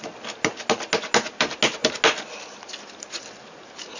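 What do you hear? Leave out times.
Crunchy Planet Putty crackling and snapping under the fingers as its crumbled pieces are pressed and squeezed back together.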